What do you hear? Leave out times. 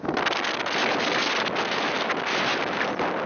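Loud, steady wind buffeting the microphone.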